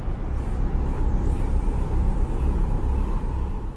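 Steady low rumbling noise with a faint, thin high whine that wavers during the first second and a half, then holds steady.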